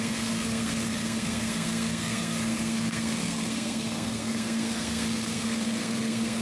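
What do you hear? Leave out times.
Mackerel tuna pieces in chili balado sauce sizzling in a pan on a gas stove as the sauce's liquid cooks down, under a steady low hum.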